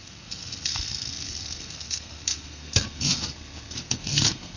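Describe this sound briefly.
Small plastic brick-built toy motorcycle being handled on a wooden table: light, irregular clicks and taps of plastic parts.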